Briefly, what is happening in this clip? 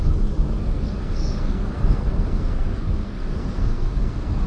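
Car driving along a road, heard at an open side window: a steady low rumble of wind buffeting and road noise.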